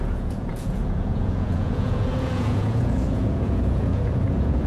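Supertram tram running, heard from inside the passenger car: a loud, steady low rumble with a faint whine that rises slightly in pitch in the second half.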